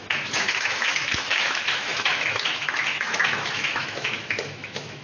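Audience applauding, breaking out suddenly just after the start and dying away near the end.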